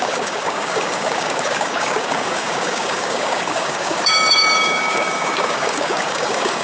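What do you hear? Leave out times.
Steady underwater hiss with faint fine crackling, as heard through a camera underwater among swimming dolphins.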